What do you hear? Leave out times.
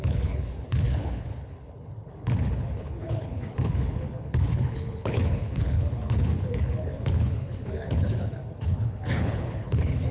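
Basketballs bouncing on a hardwood gym floor with players' footsteps, short high shoe squeaks and players' shouts, all echoing in a large gym.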